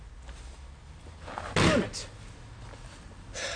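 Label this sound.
impact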